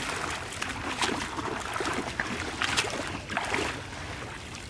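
A cast net hauled up out of shallow pond water at the bank, with water splashing and streaming off the mesh in irregular splashes that die down near the end.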